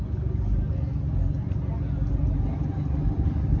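Steady low rumble of vehicles around a parking lot, with faint voices in the background.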